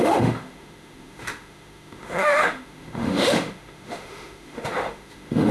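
Backpack zipper pulled back and forth in quick strokes, about five short rasps spaced roughly a second apart, several of them rising in pitch.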